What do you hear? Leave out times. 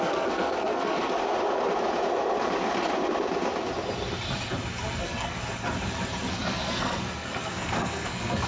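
A steam-hauled passenger train, double-headed by a BR Standard 4 2-6-0 and a Black 5 4-6-0, running past at speed. The coaches' wheels clatter over the rail joints.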